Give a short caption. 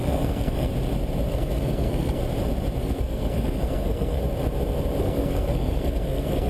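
Chevrolet Corvette V8 heard from inside the cabin under hard driving on a race track, over dense road and wind rumble.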